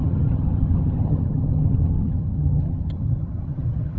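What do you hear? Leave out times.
Steady low rumble of road and engine noise inside a moving car.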